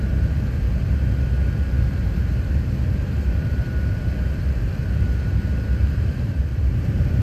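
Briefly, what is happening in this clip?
Airliner cabin noise during the descent: a steady low rumble of engines and airflow, with a thin high tone that comes and goes.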